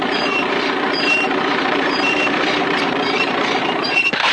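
A motor vehicle engine running steadily, with short high beeps repeating about once a second and a louder burst of noise near the end.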